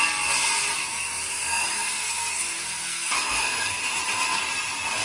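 Power saw running steadily as it cuts through a wooden board wall to open a hole for a window.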